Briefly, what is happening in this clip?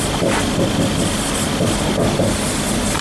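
Marker writing on a whiteboard: a faint string of short, irregular strokes.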